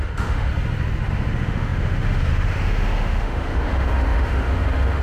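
Low rumble of a car engine running, growing louder about half a second in, over a faint murmur of voices.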